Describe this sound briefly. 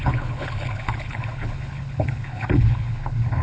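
Kayak on the water heard through a GoPro's waterproof housing: a steady, muffled low rumble of water and wind on the hull, with scattered knocks from paddling.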